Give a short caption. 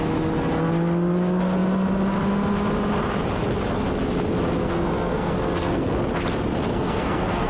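2016 Yamaha FZ-09's three-cylinder engine running under way, with heavy wind noise on the microphone.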